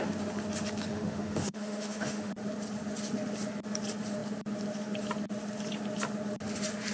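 Gloved hands laying carrot and yellow vegetable strips onto rice and seaweed on a wooden cutting board make soft, light patters and small ticks. A steady low hum runs under them.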